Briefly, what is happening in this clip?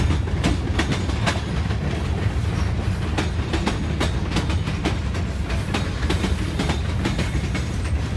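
Freight cars rolling past: a steady low rumble with the rapid clickety-clack of steel wheels over rail joints.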